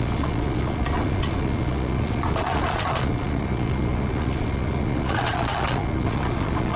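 Wooden spatula stirring rice and diced onion searing in oil in a non-stick frying pan: the grains rustle and scrape across the pan in two short bursts, about two and a half seconds in and again at around five and a half seconds, over a low steady hum.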